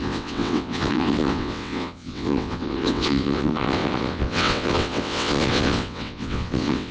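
Cardboard packaging being handled: hands sliding and pulling a boxed item out of a cardboard shipping box, with irregular rustling and scraping and a few sharp knocks of cardboard.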